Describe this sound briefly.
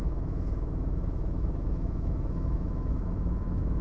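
Car engine and road noise heard from inside the cabin: a steady low idle rumble while stopped.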